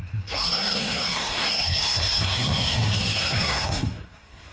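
Cordless variable-speed drill driving a 1 5/8-inch drywall screw into a wooden stretcher-bar corner joint. The motor whines, slows once under load about one and a half seconds in, picks back up and holds steady, then stops about four seconds in.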